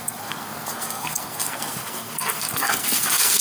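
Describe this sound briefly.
Dogs scuffling in rough play, with scattered knocks and patters of movement.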